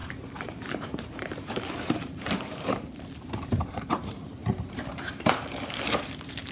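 Plastic packaging crinkling and rustling as a rolled canvas in a clear plastic sleeve and a bagged set of parts are slid out of a cardboard box: faint, irregular handling noises, a little louder about five and a half and six and a half seconds in.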